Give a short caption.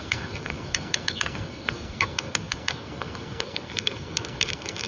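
Toy play-food cutting set being handled: the Velcro patches holding the plastic fruit and vegetable halves tear apart under a plastic toy knife in short crackling bursts of rapid clicks, repeated many times. There are two longer rasping tears, and light plastic tapping and handling between them.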